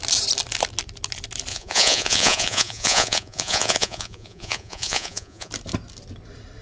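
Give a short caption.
Foil wrapper of a Fleer Showcase hockey card pack being torn open and crinkled.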